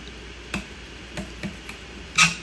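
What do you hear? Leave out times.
A knife tapping and clicking on a cutting board as rib bones are cut out of a fish fillet: a handful of light, scattered taps.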